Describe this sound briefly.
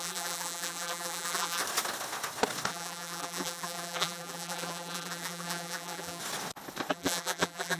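A steady hiss-like noise with scattered clicks.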